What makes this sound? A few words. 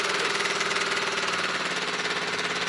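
boat engine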